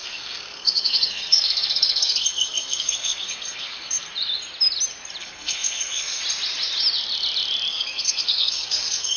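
Several birds chirping and trilling together, a dense chorus of high, quick notes that gets louder about a second in.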